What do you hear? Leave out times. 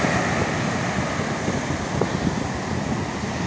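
Wind buffeting the microphone in steady gusts over the continuous wash of breaking ocean surf.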